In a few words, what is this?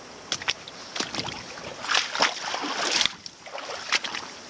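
grass rustling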